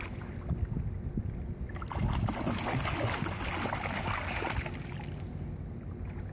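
A small child splashing while swimming across a pool, kicking and paddling, with the splashing heaviest through the middle of the stretch before easing off.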